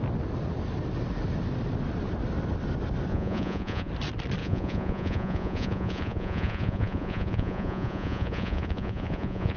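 Wind buffeting the microphone of a camera on a motorcycle riding at speed: a loud, steady low rush, with gusty crackles joining in from about three and a half seconds in.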